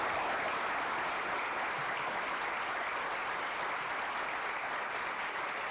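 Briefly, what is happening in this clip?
Audience applauding after a speech.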